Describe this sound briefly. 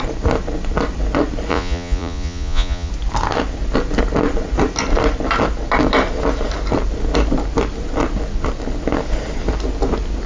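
A person biting and chewing thin chips of dry, dense edible clay (the 'ryzhik' or 'sunflower' variety), a run of many small crisp crunches with a few short lulls.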